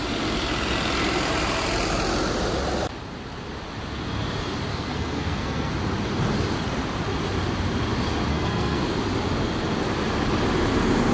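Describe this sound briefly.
City buses' engines running as they stand at and pull away from a kerbside stop, over a steady wash of street traffic; the low engine rumble swells and fades as buses move.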